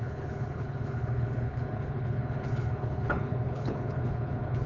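Steady electric hum of an induction cooktop heating a saucepan, with a few fixed tones over a low drone. A wooden spoon knocks once against the stainless steel pan about three seconds in, with a couple of fainter taps after.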